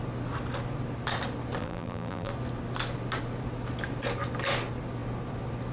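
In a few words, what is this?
crab shells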